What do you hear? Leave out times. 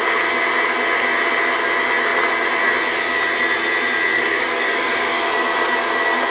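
Stand mixer running steadily at low speed, its flat paddle beating thick cream cheese batter in a glass bowl: an even motor whir with several held tones.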